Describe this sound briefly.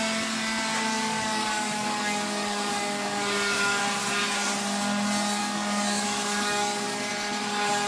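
Electric orbital sander running steadily against weathered wood, sanding off the old flaking wood glaze: a continuous motor whine over a rasping hiss, its pitch wavering slightly as the load changes.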